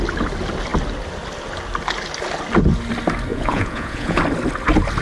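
Canoe being paddled on a river: paddle strokes in the water and water rushing past the hull, with wind buffeting the camera microphone. The noise swells with the strokes about every two to three seconds.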